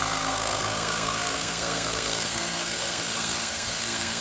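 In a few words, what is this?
power ratchet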